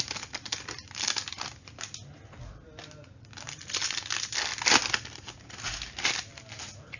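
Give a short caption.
Trading card packaging being torn open and crinkled.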